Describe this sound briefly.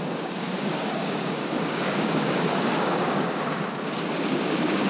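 Sea surf breaking and washing up the beach, with wind buffeting the microphone.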